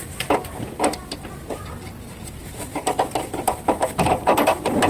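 Light metal clicks and taps from a socket wrench turning the rear shock absorber's lower mounting bolt: a few scattered at first, then coming in a quick run through the second half.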